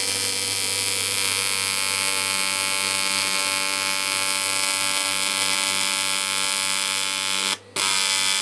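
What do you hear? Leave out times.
AC TIG welding arc from an R-Tech 261 AC/DC inverter TIG welder on clean aluminium box section, set to 150 amps on its easy-set settings, giving a steady buzzing hum.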